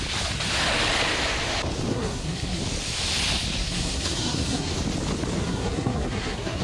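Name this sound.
wind noise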